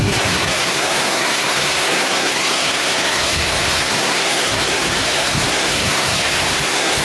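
Heavy monsoon rain pouring steadily onto banana leaves and garden foliage, an even hiss. A brief low rumble comes at the very start, then the rain goes on steadily.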